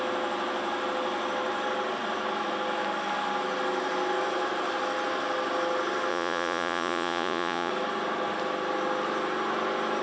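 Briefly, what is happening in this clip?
A motor running steadily: an unchanging mechanical drone with several steady tones.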